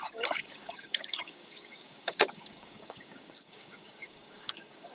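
Water trickling and splashing with scattered light knocks around a small boat. A thin, slightly falling high whistle repeats about every second and a half.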